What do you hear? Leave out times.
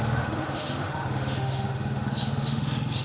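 Birds chirping in short, repeated high calls over a steady low hum.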